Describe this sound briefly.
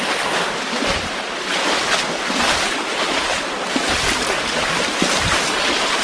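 Muddy pond water sloshing and splashing as several people wade through it and plunge bamboo polo fish traps and nets into it, with wind on the microphone and a few low thuds.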